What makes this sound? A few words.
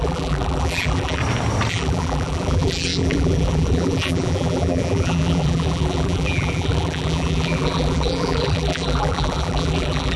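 zip tie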